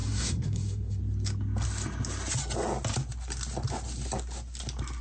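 Light rustling of sticker paper and small clicks and taps of a clear plastic ruler being slid into place on a planner page, over a steady low hum.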